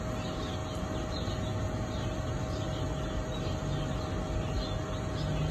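Outdoor ambience: many short, high chirps from small animals in the background over a steady hum.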